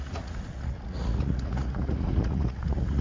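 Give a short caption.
Wind rushing over a helmet-mounted camera's microphone on a mountain bike descending a gravel trail, a low rumble that grows steadily louder as speed builds. Scattered clicks and rattles from the bike and the gravel under the tyres come through it.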